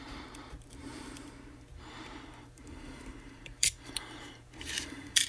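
X-Acto blade scoring around the jacket of RG213 coax, cutting through to the copper shield braid: faint scraping, then a few sharp clicks and short scrapes in the last two seconds.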